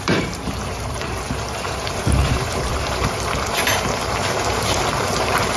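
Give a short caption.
Thick chicken and tomato sauce simmering in a nonstick wok, bubbling steadily with scattered small pops.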